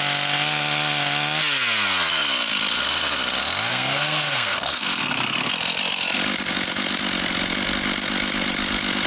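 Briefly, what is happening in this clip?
Gas chainsaw running steadily while cutting limbs.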